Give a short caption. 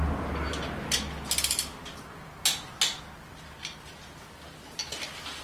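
Ratchet of a torque wrench clicking in short bursts as the main bearing cap bolts of a Chevy 350 are run down and tightened.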